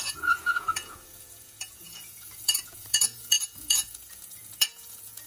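Knife scraping and tapping chopped garlic off a plate into a pan, a scattered string of sharp clicks, over a faint sizzle of the garlic starting to fry in oil.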